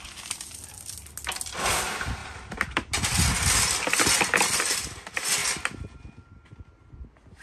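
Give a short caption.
Gravel shovelled onto a wooden-framed mesh sieve and worked across it with a shovel.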